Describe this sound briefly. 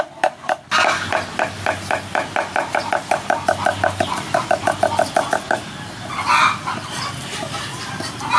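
A broad steel cleaver chopping dried red peppers on a round wooden chopping block.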